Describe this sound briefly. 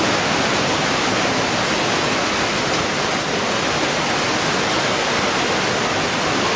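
Steady, unbroken rushing din of a fish-processing line at work: conveyors and machinery running with water washing over the belts, and a faint steady high tone above it.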